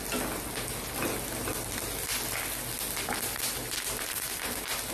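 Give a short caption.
Sliced shallots and fresh curry leaves sizzling and crackling in hot oil in a nonstick pan while being stirred with a wooden spatula.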